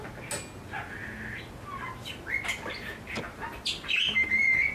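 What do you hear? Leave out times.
Budgerigar chirping and chattering in short, varied calls.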